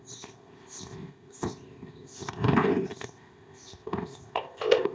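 Water poured from a glass into a plastic grinder jar holding chopped herbs and chillies, a short splashing rush about two and a half seconds in. It is followed near the end by several sharp plastic clicks and knocks as the jar and its lid are handled.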